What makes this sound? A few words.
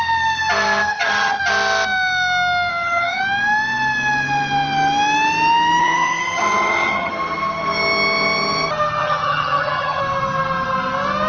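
fire truck siren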